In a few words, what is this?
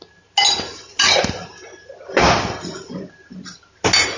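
spoon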